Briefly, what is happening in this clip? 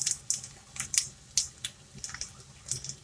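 Clinks and clatters of a spatula and crisp fried macaroni against a frying pan and a plastic draining basket.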